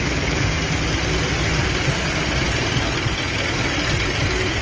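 Engines of small pickup trucks idling and creeping along in slow traffic: a steady, loud, low running sound with no pauses.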